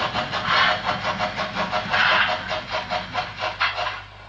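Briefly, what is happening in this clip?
Model steam locomotive's sound decoder playing rhythmic steam chuffs as the engine runs.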